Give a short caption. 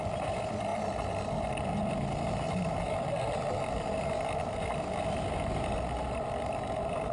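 Wind and road noise picked up by an action camera on a moving bicycle: a steady rushing with a constant mid-pitched hum under it.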